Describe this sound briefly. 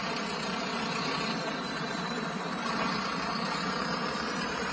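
Car horn honking in two quick sets of three short toots, over the steady noise of passing road traffic.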